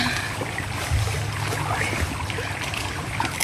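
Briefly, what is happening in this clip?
Two dogs eating fish from a bowl.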